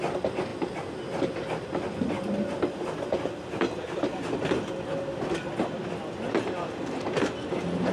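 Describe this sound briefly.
Metre-gauge passenger coaches rolling slowly past, their wheels clicking over the rail joints.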